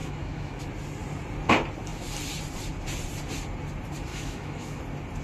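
Handling noise in a small shop: one sharp knock about 1.5 seconds in, then light rustling, over a steady low hum.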